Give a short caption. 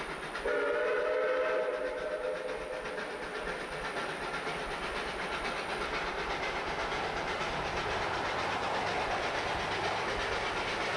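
Passenger cars rolling past at close range, wheels clicking over rail joints.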